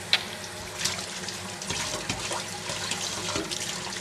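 Kitchen tap running into a stainless steel sink while a stainless steel mixer-grinder jar is rinsed and scrubbed with a sponge, with a few light knocks.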